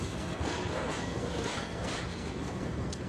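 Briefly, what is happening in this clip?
Freight train of covered hopper cars rolling past, steel wheels clicking over rail joints with a steady rumble.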